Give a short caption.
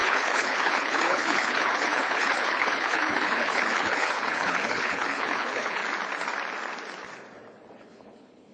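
Audience applauding.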